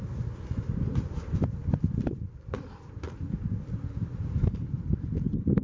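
Boxing gloves landing in a scattered series of sharp slaps and thuds, about eight in all, the strongest near the end, over a steady low rumble.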